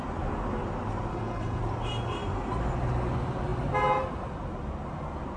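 Steady road and engine rumble of a car driving in traffic, with one short car-horn toot about two-thirds of the way in.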